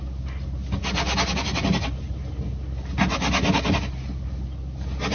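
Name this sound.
dough cutter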